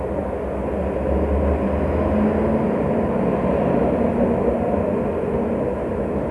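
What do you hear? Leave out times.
Steady low background rumble and hum, with a few small sharp clicks of a screwdriver and fingers on the tablet's parts.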